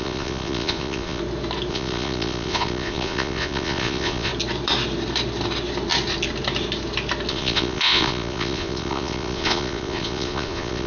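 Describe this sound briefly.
Pembroke Welsh Corgi chewing a dried buffalo trachea: irregular crunches and clicks of teeth on the hard, ridged cartilage.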